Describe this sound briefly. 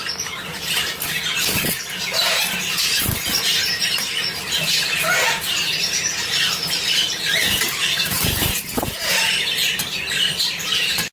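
Male European goldfinch singing: a continuous, rapid liquid twittering of high chirps and trills, with a few soft knocks among it.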